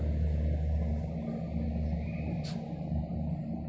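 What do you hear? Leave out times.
Class 170 Turbostar diesel multiple unit pulling out of the station, its diesel engines droning steadily.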